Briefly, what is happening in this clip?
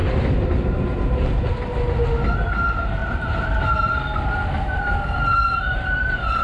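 R142/A subway train running on the elevated line with a heavy low rumble.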